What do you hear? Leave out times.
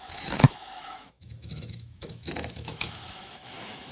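Irregular scratching, scraping and rustling from painting work, a brush or tool worked across a surface, with many sharp clicks.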